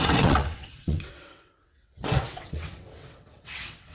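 Tap water pouring into an enamelled pot in a stainless steel sink, stopping about half a second in. Then a sharp click and a few softer knocks as the pot is handled and set down.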